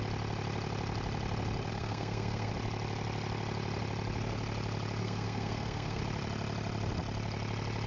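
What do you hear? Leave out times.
A fishing boat's engine running steadily at an even speed, a constant deep hum with a mechanical drone over it, and a few faint knocks.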